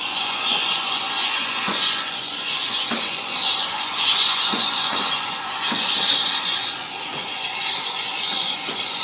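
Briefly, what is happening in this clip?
Steam train pulling out slowly, its coaches rolling past under a loud, steady hiss of steam, with irregular clicks from the wheels on the track.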